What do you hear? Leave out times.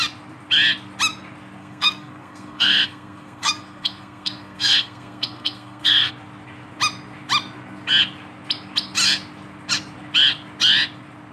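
Male brown-throated sunbird (wiceh, kolibri kelapa) calling while held in the hand.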